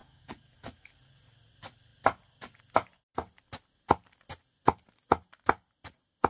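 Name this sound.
chopping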